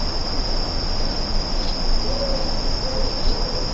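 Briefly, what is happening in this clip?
Steady chorus of night insects such as crickets, a continuous high-pitched trilling.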